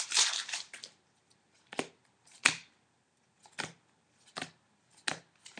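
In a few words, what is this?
trading cards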